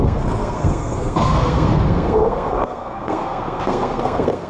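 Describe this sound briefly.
Hockey play heard up close from a player's body-worn camera: skates rolling and scraping on the rink floor, with scattered sharp clacks of sticks and puck and a steady rumble from the player's own movement.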